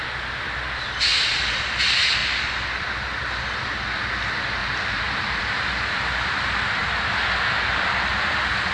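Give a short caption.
Approaching freight train's diesel locomotives, a low steady hum under a steady hiss of outdoor noise.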